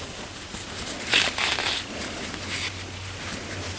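Soft rustling of wool yarn being drawn through crocheted fabric with a yarn needle as the piece is handled, loudest about one and a half seconds in.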